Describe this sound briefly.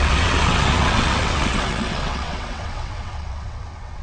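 Uerdinger VT 98 diesel railbus passing by on the track.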